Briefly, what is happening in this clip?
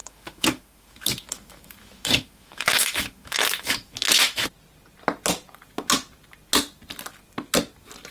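Hands squeezing, poking and stretching soft, creamy slime, making irregular sharp clicks and pops.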